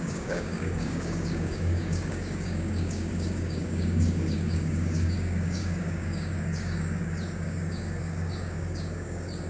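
Birds chirping: a steady run of short, high, downward-sliding notes, about two to three a second, over a steady low hum.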